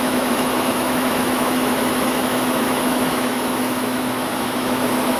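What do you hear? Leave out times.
TIG welding arc running steadily while silicon bronze filler rod is fed in to braze up a cracked cast iron part: an even hiss with a constant low hum under it.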